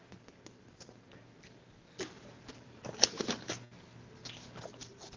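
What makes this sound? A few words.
clicks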